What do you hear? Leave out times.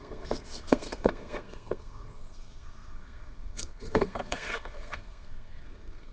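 Close-up handling sounds of a Shimano XTR hydraulic disc-brake bleed: a plastic syringe drawing mineral oil from a bottle and a bleed funnel being fitted to the brake lever, with rubbing, small clicks and light knocks throughout.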